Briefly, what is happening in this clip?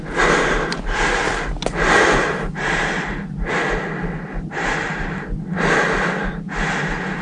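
A person breathing hard and fast close to the microphone: even, rhythmic in-and-out breaths, each a short rush of air, from the effort of hiking up a steep brushy slope.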